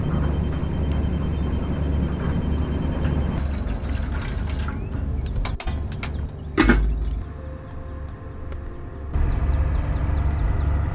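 Coffee being made at a portable camp stove: metal pot and French press clinking, and water being poured, over a steady low rumble. A sharp ringing clink about six and a half seconds in is the loudest sound.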